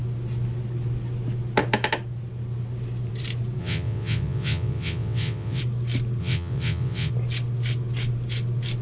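Garlic grinder twisted by hand over a bowl, giving a few quick clicks, then a steady run of short crunching grinds at about three a second, over a steady low hum.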